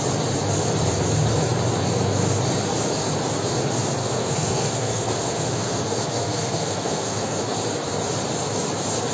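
Board duster rubbing across a chalkboard as it is wiped clean, a soft, steady scrubbing hiss.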